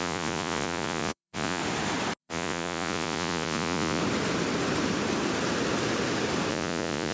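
Loud, steady rushing of whitewater rapids, broken twice by short total silences about one and two seconds in.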